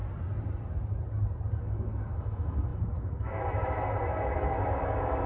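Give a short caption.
Norfolk Southern EMD SD70ACe diesel locomotive sounding its multi-chime air horn.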